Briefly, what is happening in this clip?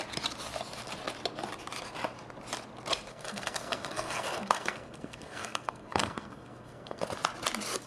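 Paper and thin cardboard packaging handled and unfolded by hand.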